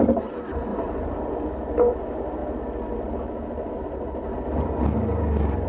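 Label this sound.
motorcycle engine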